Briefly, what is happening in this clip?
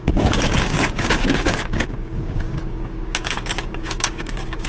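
Metallised plastic blind bag crinkling as it is handled, snipped open with scissors and pulled apart, with many small sharp clicks.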